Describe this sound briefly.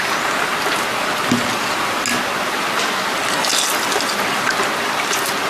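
Steel spoon stirring tamarind water in a steel pot: faint swishing with a few light clicks, over a steady background hiss.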